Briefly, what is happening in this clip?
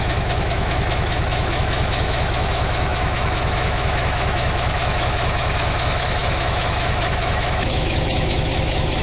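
Caterpillar crawler bulldozer's diesel engine running with a deep, uneven low sound as it works in mud.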